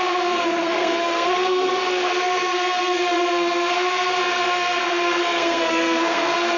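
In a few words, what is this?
drone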